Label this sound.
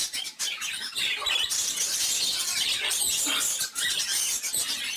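budgerigar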